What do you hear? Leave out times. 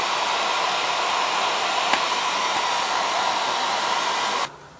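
Bauer heat gun running with a steady blowing whir, heating an old rubber motorcycle fork boot to soften it for removal.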